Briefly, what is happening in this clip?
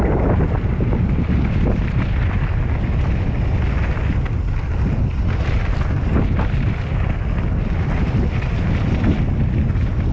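Wind buffeting the action camera's microphone on a fast mountain-bike descent, a steady heavy rumble, with the tyres running over loose gravel and short knocks and rattles from the bike throughout.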